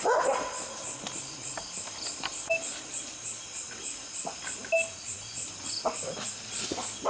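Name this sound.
animal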